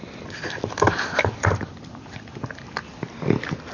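A Cavalier King Charles Spaniel licking and chewing at frozen food in a soft silicone slow-feeder bowl: scattered wet smacks and clicks, the sharpest about one and a half seconds in.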